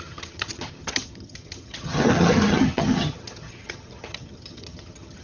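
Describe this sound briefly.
Irregular metallic clanks, knocks and scrapes from a small steel box wood stove being tended, its door worked and the fire fed.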